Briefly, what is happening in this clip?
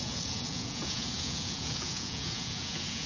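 Metal tongs clicking and clinking against a stainless steel bowl of oiled maitake mushrooms.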